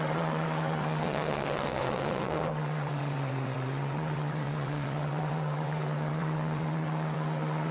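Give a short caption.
A 2017 Kawasaki SX-R 1500 stand-up jet ski's four-stroke, four-cylinder engine is running under way at a steady pitch.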